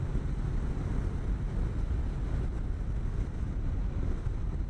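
Steady wind rush and engine noise of a motorcycle cruising at road speed, picked up by a helmet-mounted microphone.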